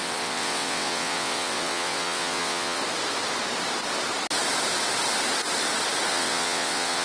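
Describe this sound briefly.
A tall waterfall in full flow, plunging into a rock pool: a steady, loud rush of falling water.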